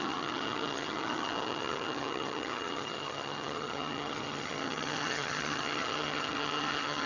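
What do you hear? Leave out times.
Leaf blower running steadily.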